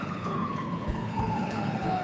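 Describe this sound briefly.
Ambulance siren wailing.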